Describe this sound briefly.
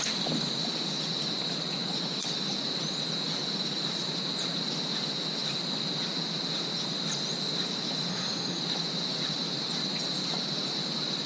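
Insects droning steadily on one high pitch, with several sharp knocks and clicks scattered through.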